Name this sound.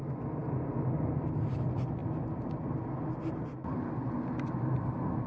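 car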